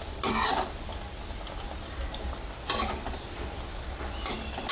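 Metal spoon stirring through thick curry gravy in a pan, with a wet scrape about half a second in and another near three seconds, then two sharp clicks of the spoon against the pan near the end.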